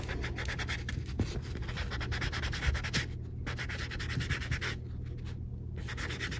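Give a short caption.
Light hand sanding of a dried edge-paint base coat on a tab's edge with a fine sanding sponge, smoothing out lumps before the colour coat.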